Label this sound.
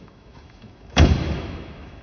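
door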